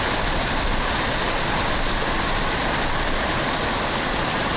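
Steady rushing hiss of running creek water, with low rumbles on the microphone during the first few seconds.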